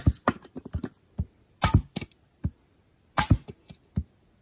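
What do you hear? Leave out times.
Axe blows splitting firewood on a chopping block: sharp, separate cracks.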